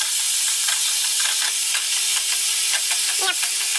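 Ground lamb sizzling in a skillet with onion and carrot while a spatula stirs and scrapes it, with short scraping clicks over a steady hiss. A few short squeaks come near the end.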